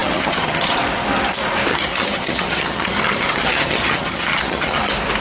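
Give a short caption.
Close-miked eating sounds: chewing a Double-Double burger and handling its paper wrapper, a dense run of small crackles and clicks.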